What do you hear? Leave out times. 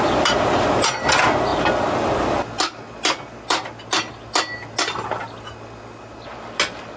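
Hand hammer striking the steel parts of a car's front suspension assembly while it is stripped down, sharp metallic blows.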